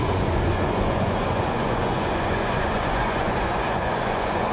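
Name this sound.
freight train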